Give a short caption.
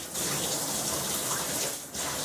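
A few knocks as bathtub faucet handles are turned.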